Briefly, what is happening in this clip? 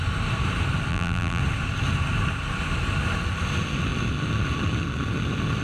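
KTM RC 390's single-cylinder engine running at road speed under a steady rush of wind noise, its pitch stepping up and down a few times.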